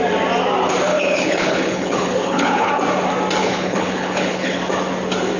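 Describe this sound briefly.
Badminton hall sounds: sharp racket-on-shuttlecock strikes at irregular times from rallies on the courts, over chatter of voices and a steady low hum.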